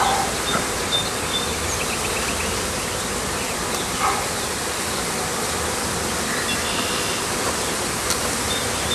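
Honeybees from an opened package buzzing steadily in a swarm, with a few sharp clicks near the end.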